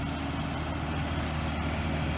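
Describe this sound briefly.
Diesel engine of a street sweeper truck running steadily at idle, with an even hiss over the low engine note.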